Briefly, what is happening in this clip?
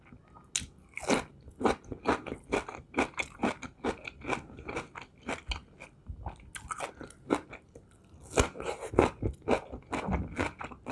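Crisp crunching and chewing of fresh cucumber in the mouth, in rapid irregular bites and chews.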